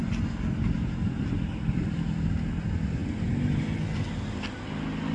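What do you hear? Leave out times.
Volkswagen Passat 1.8 TSI turbocharged four-cylinder with a custom exhaust, driving.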